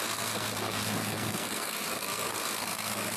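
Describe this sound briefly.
Komatsu D53P crawler bulldozer's diesel engine running steadily as it pushes dirt with its blade, a low hum under the engine noise dropping away and coming back several times.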